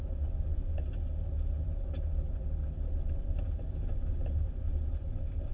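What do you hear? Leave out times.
Fire engine driving on an icy, snow-covered road: a steady low rumble of engine and tyres, with no siren.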